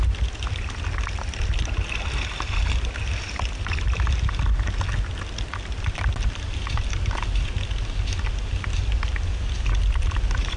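Extremely heavy rain falling steadily, with many sharp taps of drops striking close by, over a constant low rumble.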